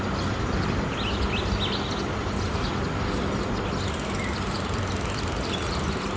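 Steady rumble of road traffic, trucks and cars passing on an overpass, with small birds chirping a few times one to two seconds in.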